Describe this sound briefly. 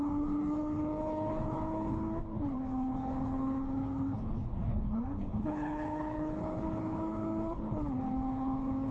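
Racing car engine revving hard.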